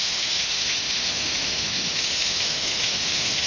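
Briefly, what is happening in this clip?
Heavy rain pouring onto grass and a road: a dense, steady hiss.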